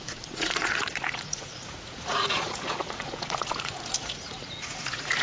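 Metal ladle scooping chicken curry from a wok and tipping it into a stainless steel bowl: a few separate soft scrapes, clinks and wet pours.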